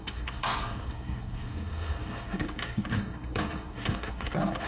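Plastic CD jewel cases clacking as they are handled and set down: several sharp, irregular clicks and knocks over a low steady hum.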